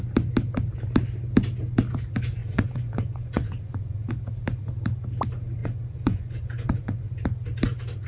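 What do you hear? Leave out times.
Fingers patting a belly through a sweatshirt like a little drum.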